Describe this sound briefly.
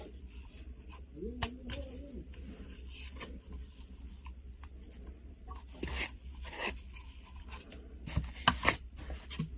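Cardboard box and packaging being handled as a computer mouse is lifted out: intermittent rustling, scraping and soft knocks, over a steady low hum.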